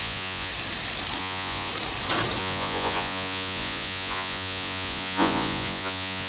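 Diced potatoes and tuna with tomato and chiles sizzling steadily in oil in a nonstick frying pan. A few light knocks break in, the loudest about five seconds in.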